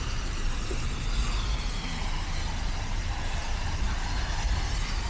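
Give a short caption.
Footsteps crunching through snow over a steady low rumble of city traffic.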